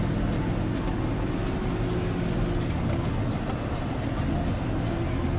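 John Deere tractor engine running steadily under load, heard from inside the cab as an even low drone.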